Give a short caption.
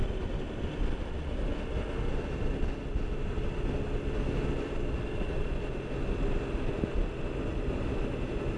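Motorcycle engine running at a steady cruise, heard from a bike-mounted camera with wind rumble on the microphone.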